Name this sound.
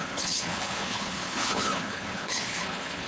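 stir-frying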